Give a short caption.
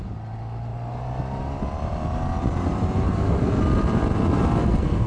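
Honda VFR1200X Crosstourer's 1200cc V4 engine pulling on the move under heavy wind rush on the microphone.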